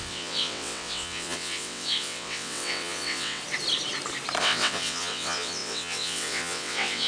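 Small birds chirping in short, scattered calls, with a few sharp clicks about four and a half seconds in.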